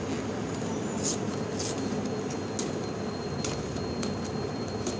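Paperboard medicine carton being handled and its end flap opened: scattered sharp little clicks and rustles of cardboard over a steady background hum.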